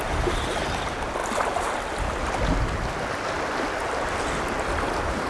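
Small waves lapping and washing over a rocky shoreline: a steady, even wash of water.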